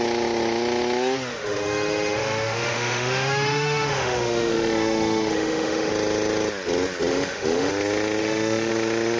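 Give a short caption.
Stihl FS 260 C brushcutter's two-stroke engine idling.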